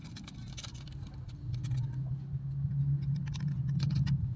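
Small screwdriver clicking and scraping in a screw on the plastic body of a toy RC bulldozer, a few light ticks at a time. Under it a steady low hum that gets louder about two seconds in and eases off near the end.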